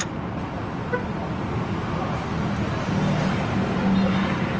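Steady low drone of engines and road traffic, with one sharp metallic click near the start as CVT pulley parts are handled.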